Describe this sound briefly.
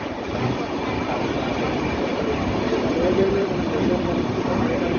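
Indian Railways passenger train rolling out of a station, heard from inside a coach.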